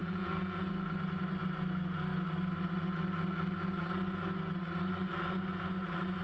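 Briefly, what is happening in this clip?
Multirotor drone's motors and propellers running in flight, a steady loud hum with several held tones, heard from the camera carried on the drone.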